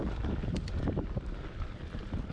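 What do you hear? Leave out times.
Wind buffeting the microphone over the rumble and rattle of a mountain bike riding a rough trail, with scattered knocks from the bike over bumps.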